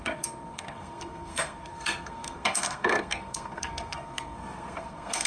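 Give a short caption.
Small ratchet wrench clicking in short, irregular runs as a change-gear nut on a mini lathe's gear train is snugged up.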